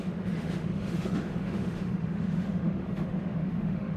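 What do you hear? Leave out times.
A steady low hum throughout.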